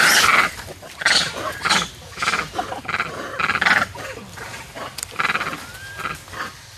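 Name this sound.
monkey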